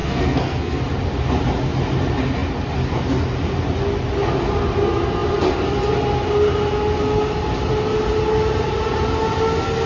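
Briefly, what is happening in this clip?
Inside a Tokyo Metro 05 series subway car on the move: a steady rumble of wheels on rail with scattered clicks from the track.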